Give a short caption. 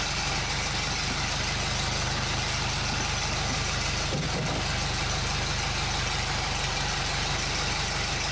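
Ford AA doodlebug tractor's four-cylinder Model A flathead engine running steadily at idle.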